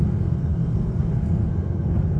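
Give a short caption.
Boeing 787-9's Rolls-Royce Trent 1000 turbofan engines at takeoff thrust, heard inside the cabin as a loud, steady rumble of engines and runway through the takeoff roll.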